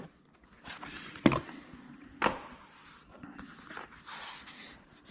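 Book-style cardboard earphone box being opened and handled: soft rustling and scraping of card and paper, with two sharp taps about a second apart near the middle.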